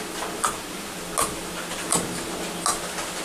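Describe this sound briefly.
Clear slime being poked and pressed with a finger in a bowl.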